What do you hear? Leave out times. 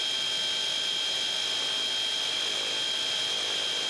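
Traxxas RC car's electric motor and drivetrain running at speed, a steady high-pitched whine with tyre and gear noise from the road, heard close up from a camera mounted on the chassis.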